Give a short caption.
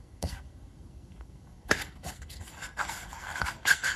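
Thick pages of a photobook being turned and fanned by hand.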